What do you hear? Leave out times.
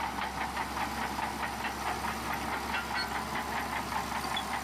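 Diesel engine of a Shantui DH17C2 bulldozer running while it works, a steady fast throb.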